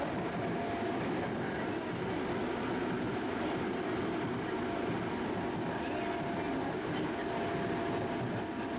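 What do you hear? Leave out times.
Yokohama Municipal Subway 3000A-series train running at speed, heard from inside the car: a steady loud rumble of wheels on rail, with an occasional clickety-clack from the rail joints.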